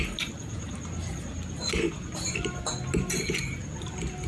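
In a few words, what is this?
fork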